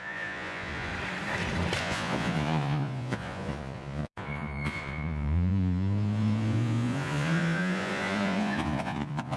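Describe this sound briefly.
Ford Escort RS Cosworth rally car's turbocharged four-cylinder engine revving hard under full throttle, the pitch climbing and dropping again and again through gear changes.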